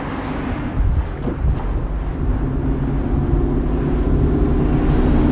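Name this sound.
car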